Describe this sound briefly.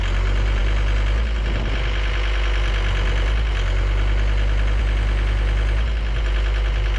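John Deere 326D skid steer's diesel engine running steadily, just back in service after a broken crankshaft repair, with a few brief dips in level.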